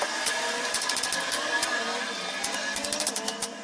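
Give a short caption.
Kitchen knife cutting a peeled green apple into cubes on a plastic cutting board: irregular taps and clicks of the blade meeting the board, with quiet slicing through the apple flesh.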